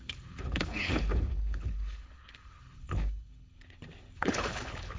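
A smallmouth bass being played from a kayak: several short handling and water noises, about one, three and four and a half seconds in, over a steady low rumble.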